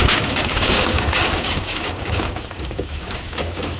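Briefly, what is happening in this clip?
Pigeons cooing.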